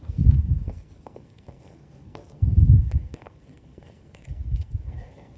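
Three dull low thumps about two seconds apart, with faint handling rustles and clicks, as pins are pressed through a jersey into a foam pin board inside a display case.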